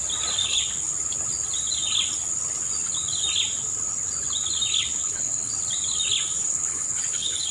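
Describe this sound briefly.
A steady high-pitched insect drone.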